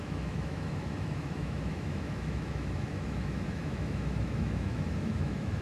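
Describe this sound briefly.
Tram running, heard from inside the passenger cabin: a steady rumble of wheels and motors with faint motor whine.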